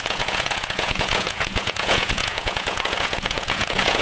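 Firecrackers and ground fireworks going off in a rapid, unbroken crackle of bangs and pops.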